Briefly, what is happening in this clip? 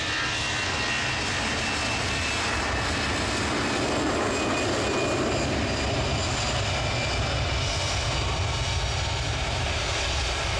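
Jet airliner's engines running close by: a loud, steady rushing noise with several high whining tones over it.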